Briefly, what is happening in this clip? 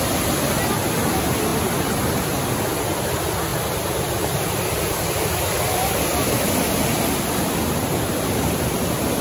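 Creek water rushing steadily over granite cascades and small falls.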